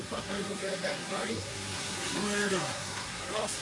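A man talking, with street traffic noise underneath.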